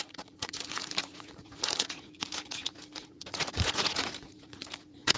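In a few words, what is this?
plastic bag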